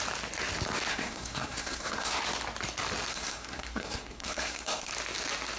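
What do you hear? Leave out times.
Plastic bubble mailer crinkling and rustling as it is handled, with irregular sharp crackles.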